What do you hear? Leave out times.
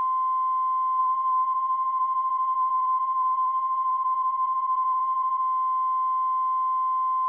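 Broadcast line-up tone: a steady, unbroken 1 kHz pure reference tone played with colour bars, a test signal for setting audio levels at the head of a programme tape.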